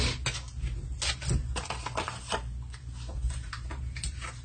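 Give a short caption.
Paper and card handled on a craft table: scattered light taps and soft rustles as foam adhesive dimensionals are peeled and placed and scissors are set down.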